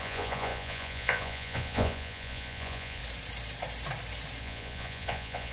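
Diced bacon and onion sizzling as they brown in a frying pan, with a wooden spatula scraping and tapping the pan every second or so as it is stirred.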